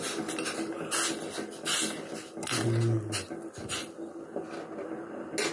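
Tea with ground clearing-nut powder and sugar heating toward the boil in a steel pot on a gas stove: a steady hiss with a few sharp clicks scattered through it, the sharpest near the end.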